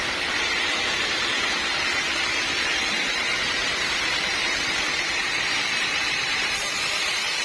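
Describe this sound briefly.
Band sawmill sawing lengthwise through a teak log: the running blade and machine give a steady, unbroken high-pitched noise throughout the cut.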